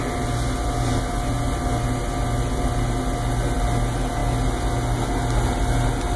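Steady low electrical hum with a faint thin tone above it and a background hiss, unchanging throughout.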